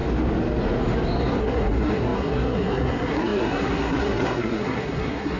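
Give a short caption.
R46 subway train pulling out and accelerating away.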